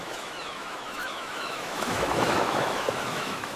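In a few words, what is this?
ocean surf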